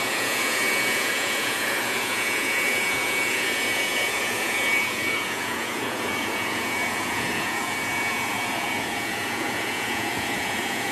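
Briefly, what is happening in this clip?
Handheld hot-air blower running steadily with a thin high whine, drying the wet watercolour paint.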